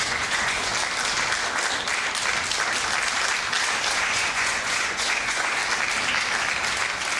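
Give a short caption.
Audience applauding steadily.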